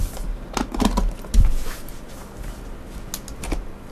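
Chrome latches on a gold metal briefcase-style trading card box being flipped open and the lid lifted: a series of light metallic clicks and knocks, the sharpest about one and a half seconds in.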